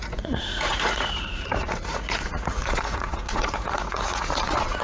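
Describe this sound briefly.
Plastic packaging bag and paper chart crinkling and rustling in irregular crackles as a cross-stitch kit is pushed back into its bag.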